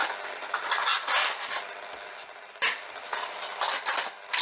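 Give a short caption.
Cardboard and paper packaging being rummaged through by hand: rustling and scraping.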